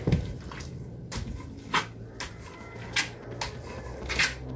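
Wooden pestle pounding boiled cassava in a wooden mortar to make nilupak: irregular knocks about twice a second as the mash is worked soft.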